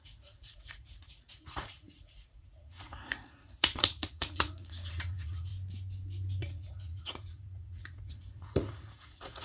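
Scattered small clicks and taps from handling paint bottles and brushes on a craft table, loudest in a quick cluster about three and a half seconds in. A low hum runs underneath from about two and a half seconds in until about eight and a half seconds in.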